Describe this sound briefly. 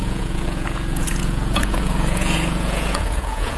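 Close-miked eating sounds: chewing with wet mouth clicks and lip smacks, and fingers squishing rice against a plate.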